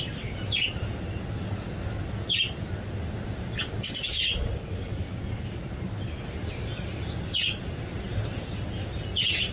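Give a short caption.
A flock of budgerigars chirping and chattering.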